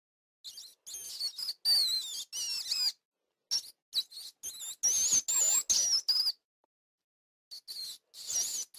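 High-pitched animal chirps and squeaks, wavering up and down in pitch, come in short bouts with silent gaps between them.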